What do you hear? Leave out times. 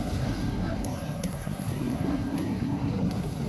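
A single-decker bus's engine and drivetrain heard from inside the passenger saloon: a steady low rumble.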